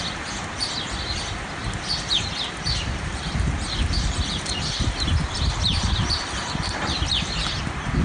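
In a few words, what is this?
bird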